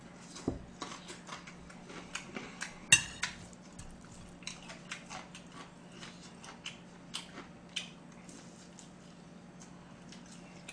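Close-up eating sounds: chewing mung bean pancake, with scattered light clicks of chopsticks against dishes and one sharper clink about three seconds in. A faint steady hum runs underneath.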